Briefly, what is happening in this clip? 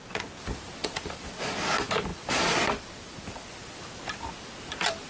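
Handling noise.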